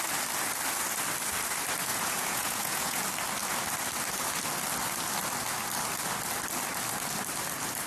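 Audience applauding, a steady, dense clapping that thins a little near the end.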